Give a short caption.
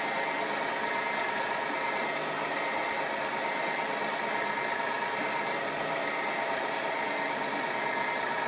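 Radio-controlled construction models running: a steady mechanical whine and rattle of small motors and gearing, holding a few fixed tones.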